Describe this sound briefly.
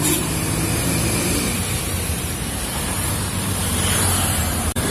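Street traffic, mostly small motorbikes and scooters with some cars, passing at low speed with engines running steadily. Several vehicles swell louder as they pass close by.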